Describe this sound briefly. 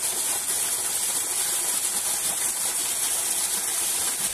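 Steady rushing of a waterfall, an even hiss with no pauses.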